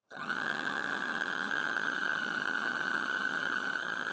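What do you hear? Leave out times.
A few sharp plastic clicks and knocks as the food processor's lid is fitted.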